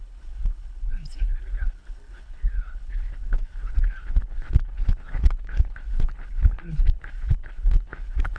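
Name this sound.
footsteps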